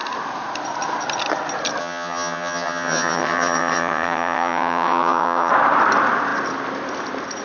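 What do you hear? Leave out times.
A vehicle passing.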